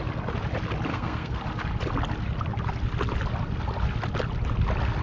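Feet wading through calf-deep water: repeated irregular splashing and sloshing steps.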